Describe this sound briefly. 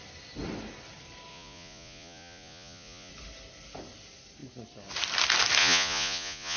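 Two soft knocks.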